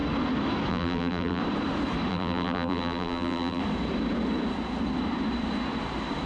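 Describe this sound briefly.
Jet engine noise from a Boeing 737 Next Generation's twin CFM56 turbofans at takeoff power during the takeoff roll.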